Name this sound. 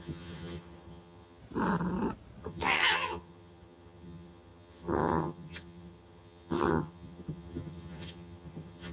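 cat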